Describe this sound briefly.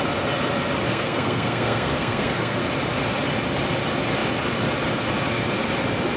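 A Fellows 36-6 CNC gear shaper running under power: a loud, steady mechanical noise in a factory.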